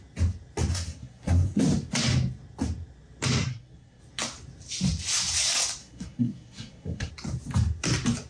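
Irregular knocks, taps and clatters from hands handling a wooden shop cabinet and its parts. Around four and a half seconds in there is a rubbing, scraping noise that lasts about a second.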